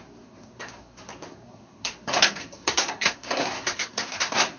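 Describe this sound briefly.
Raindrops hitting the studio roof.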